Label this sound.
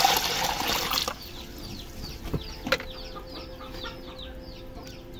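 pouring water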